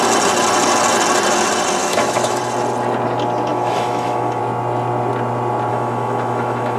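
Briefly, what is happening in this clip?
Power drill running, its bit boring bolt holes through a metal flange plate clamped in a vise, with a steady motor hum under the cutting noise.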